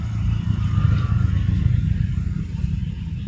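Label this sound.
vehicle engine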